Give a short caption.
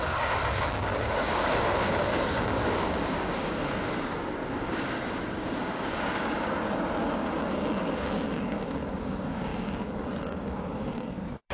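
Fighter jet engines in a low flyby.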